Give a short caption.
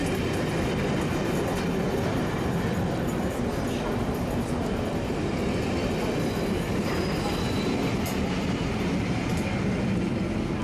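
Railway passenger coaches rolling past close by along a platform: a steady rumble of wheels on the rails, with light clicks as they cross rail joints.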